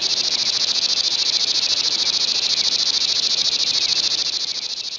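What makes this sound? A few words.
insects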